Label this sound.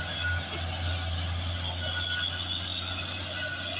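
truck engine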